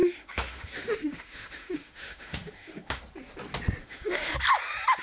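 Laughter, soft and broken at first, then rising into strong bursts of laughing near the end, with a few sharp knocks and rustles from the phone being handled.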